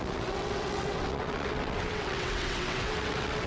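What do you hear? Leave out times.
Onboard sound of a 5-inch FPV racing quadcopter in flight: the whine of its F40 2300kv brushless motors spinning 5x4.5 bullnose props, under wind rush on the microphone.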